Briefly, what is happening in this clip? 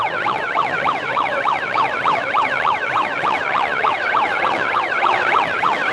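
A siren in a fast yelping warble, sounding continuously over crowd noise.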